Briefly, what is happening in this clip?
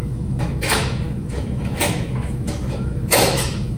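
Hands handling a gutted fluorescent troffer fixture and its parts: a few light knocks and scrapes.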